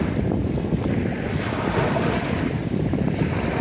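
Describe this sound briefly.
Small, gentle Black Sea waves lapping and washing over a sandy shore in shallow water.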